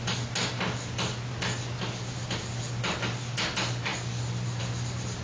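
Chalk writing on a blackboard: an irregular run of sharp taps and short scratches as each letter is written, over a steady low hum.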